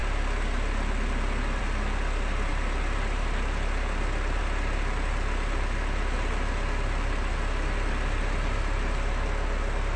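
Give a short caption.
Sewer-cleaning truck's engine and pump running steadily with a deep low hum, working the hose down the manhole to draw the water out.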